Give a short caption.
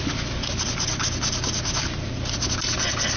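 A lint-free wipe soaked in nail cleanser rubbed quickly back and forth over cured gel nails: a run of soft, rapid scratchy strokes, wiping off the sticky inhibition layer.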